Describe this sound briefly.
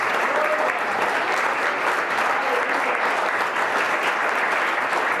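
Congregation applauding, the clapping breaking out at once and holding steady, with a few faint voices in it.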